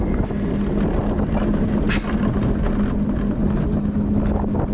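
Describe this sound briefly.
Wiegand alpine coaster sled running fast down its steel tube rails: a steady rumble from the wheels on the track with a constant hum.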